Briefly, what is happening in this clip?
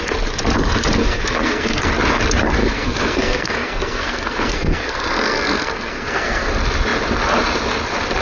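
Mountain bike descending a loose, rocky dirt trail: a steady rush of tyre and ride noise broken by many sharp clicks and knocks as the bike rattles over rocks and loose gravel.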